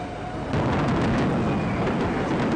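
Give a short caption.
Fireworks display going off in rapid succession.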